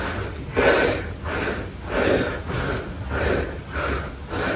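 A man breathing hard and rhythmically while exercising, about seven faint breaths in quick succession, out of breath from the effort.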